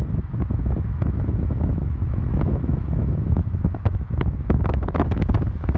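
Wind buffeting the microphone over the low road rumble of a moving car, crackling more from about halfway through, then a sudden loud rush of wind noise just before the end.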